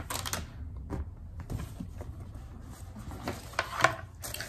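A shoe box and its lid being handled and opened: scattered taps, scrapes and rustles, with the sharpest knock about four seconds in.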